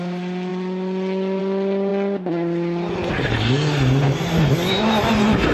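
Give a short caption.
Rally cars passing at speed, one after another: engines revving hard, with the pitch climbing and dropping through gear changes, and tyres squealing and sliding. The sound swells and fades several times.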